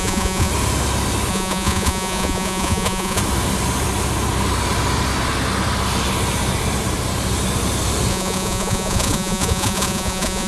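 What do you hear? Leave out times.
Cessna 172's piston engine and propeller heard from inside the cabin in flight: a loud, steady, low drone that holds even throughout.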